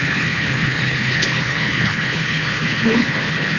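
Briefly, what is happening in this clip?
Two fidget spinners spinning on a carpet, making a steady, even whir.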